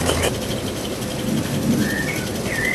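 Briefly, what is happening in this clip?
Coal-fired 16 mm live-steam Riverdale locomotive running slowly.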